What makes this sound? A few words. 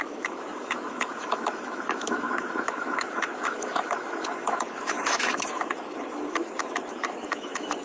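computer keyboard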